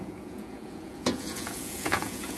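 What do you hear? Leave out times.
Scattered knocks and clunks of an air fryer basket being pulled out and handled beside a bowl, ending with fried chicken pieces tipped from the basket into the bowl.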